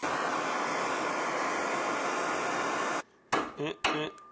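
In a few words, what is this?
hammer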